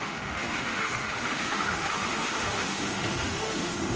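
Engine of a miniature ride-on train running steadily as the locomotive pulls its passenger carriages along.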